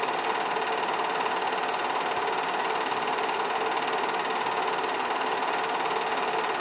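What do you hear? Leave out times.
8mm film projector running, a steady mechanical whir with no change in speed or level.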